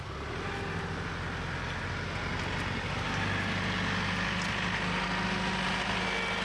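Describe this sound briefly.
A vehicle engine running, its speed and pitch rising and falling a few times.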